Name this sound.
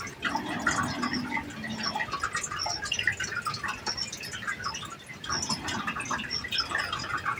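colored pencil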